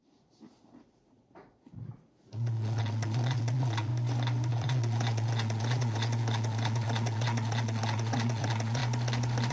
A home sewing machine
clothing, machine, mechanical, sewing, sewing-machine